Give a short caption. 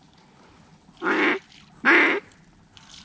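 Loud mallard-style quacking.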